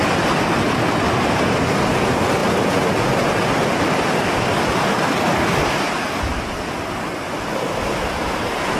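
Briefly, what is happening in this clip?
Ocean surf: waves breaking and washing up the shore in a continuous rush that swells and eases.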